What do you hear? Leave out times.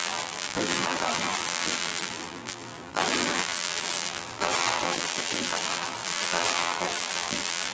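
Aerial fireworks bursting overhead.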